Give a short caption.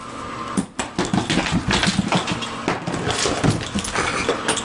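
Puppy's claws clicking and paws scuffling on a hardwood floor as it scampers about with a toy.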